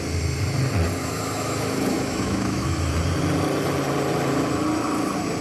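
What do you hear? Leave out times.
Cordless drill spinning a rotary rasp inside a hole in a wooden board, grinding the wood away to widen the hole, with a steady high motor whine under the rasping.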